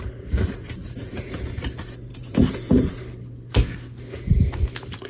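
Trading cards being handled and set down: a few soft clicks and taps, the loudest about three seconds in, over a faint steady low hum.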